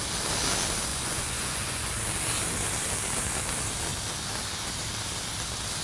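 Smashed 80/20 ground chuck patties sizzling on a hot Blackstone flat-top griddle: a steady, even hiss.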